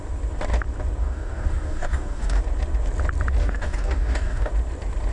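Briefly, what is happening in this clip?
Wind rushing over the microphone and road rumble while riding a Segway Ninebot ES1 Gen2 electric kick scooter on asphalt, with scattered clicks and rattles from bumps.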